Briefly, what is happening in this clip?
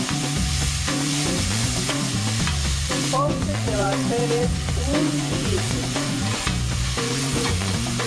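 Chopped onion frying in hot oil in a stainless steel frying pan: a steady sizzle, with the onion stirred with a spoon.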